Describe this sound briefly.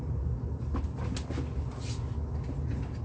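Small plastic acrylic paint bottles being handled and set down, a scatter of short clicks and knocks.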